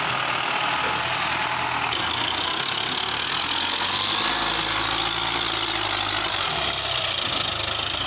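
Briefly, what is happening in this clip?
Belarus tractor's diesel engine running steadily under load as it works a loaded trolley in mud.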